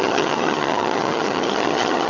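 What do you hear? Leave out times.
New York City Subway trains running past the platform, one after another: a steady rumble with clickety-clack of wheels over the rail joints and some wheel squeal.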